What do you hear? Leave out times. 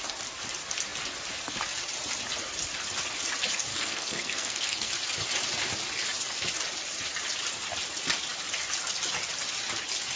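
Steady rain falling, a dense hiss full of small drop ticks.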